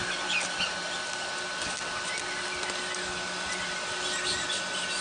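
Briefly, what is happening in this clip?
Craft-knife blade cutting through corrugated cardboard: faint, scattered clicks and scratches as the blade is worked around the drawn outline, over a steady high-pitched background whine.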